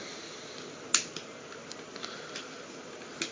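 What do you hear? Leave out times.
Scattered plastic clicks and clacks from a Transformers Voyager-class Dropshot action figure as its parts are twisted and snapped into place by hand.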